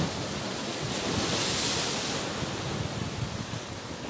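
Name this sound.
ocean waves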